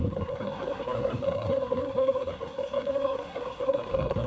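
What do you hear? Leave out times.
A one-third-scale steam locomotive standing on a turntable gives off a steady, held high tone over low rumbling and clatter.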